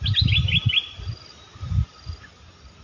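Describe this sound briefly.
Bulbuls chirping.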